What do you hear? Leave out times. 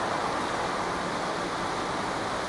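Search-and-rescue helicopter flying low and close.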